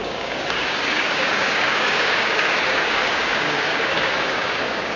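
Applause from a small crowd of spectators, swelling about a second in and fading near the end.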